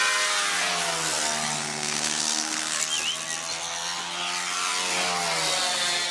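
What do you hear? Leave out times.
Engine of a control-line aerobatic (F2B) model aircraft running in flight. Its pitch rises and falls again and again as it circles and manoeuvres.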